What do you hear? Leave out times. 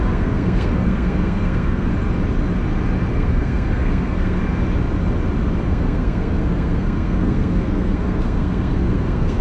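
Steady low drone of a ship's running machinery.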